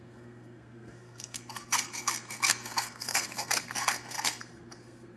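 Glass pepper mill being twisted, grinding black peppercorns: a fast run of clicks starting about one and a half seconds in and stopping near the end.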